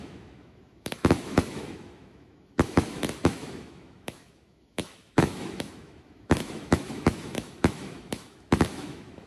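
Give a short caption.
Three Dead Heat multi-shot firework cakes fired together.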